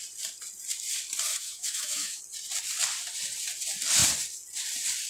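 Plastic wrapping crinkling and rustling as it is handled and pulled out of a cardboard box, with a louder rustle about four seconds in.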